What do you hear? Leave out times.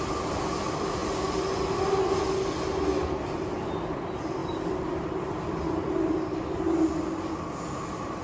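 MTR M-train subway car running, heard from inside the carriage.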